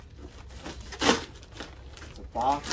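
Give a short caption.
A cardboard box being opened and unpacked by hand: cardboard flaps and packing rustling and scraping, with a few sharp knocks and clicks.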